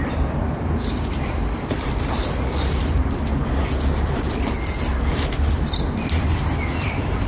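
Two dogs moving about on gravel in quiet play: scattered light clicks and scuffs of paws and a trailing leash over a low steady rumble, with faint dog sounds now and then.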